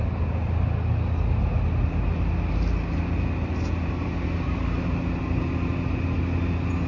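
Steady low rumble of a Shore Line East commuter train approaching from a distance, not yet close.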